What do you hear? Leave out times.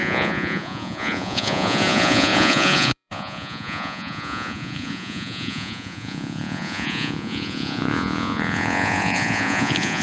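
Several motocross bikes revving hard and shifting as they pass, their engine pitch repeatedly climbing and dropping.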